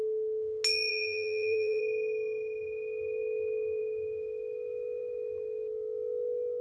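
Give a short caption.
Singing bowl sounding one sustained low tone with a slow, regular wavering swell.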